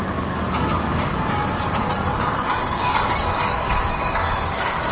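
Steady running noise of a vehicle in motion, a low rumble with a faint high tick repeating about twice a second.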